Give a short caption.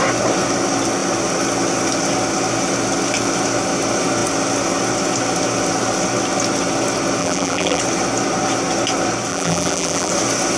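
Kitchen utensils clicking and tapping against a bowl and cutting board as salsa is prepared, over a steady background hum.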